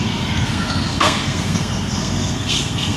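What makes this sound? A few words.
ambience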